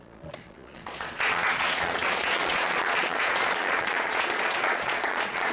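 Theatre audience applauding. It breaks out suddenly about a second in and then holds steady.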